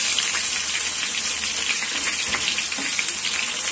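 Marinated paneer cubes shallow-frying in hot oil in a nonstick pan: a steady sizzle with small scattered crackles.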